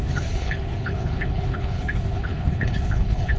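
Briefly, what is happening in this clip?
Car engine idling, heard from inside the cabin.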